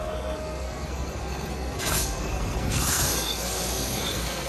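Heavy truck engine running with a steady low rumble, with two short air-brake hisses about two and three seconds in. Faint short beeps repeat near the end.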